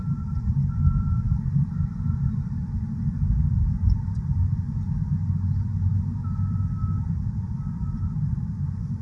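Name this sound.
truck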